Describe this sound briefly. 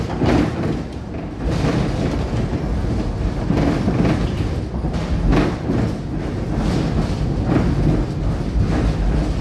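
Ride noise inside a V3A-93 articulated tram running along a street track: steady wheel and running noise with irregular knocks and clatter from the wheels and car body.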